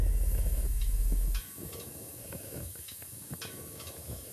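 Wrecked car settling after a crash: faint, irregular ticks and clinks of metal and debris over a soft hiss. A low rumble cuts off suddenly a little under one and a half seconds in.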